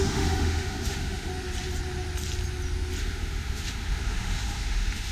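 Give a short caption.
Footsteps crunching on gravel at a slow walking pace, with low wind rumble on the microphone and a faint steady engine hum that sags slightly in pitch.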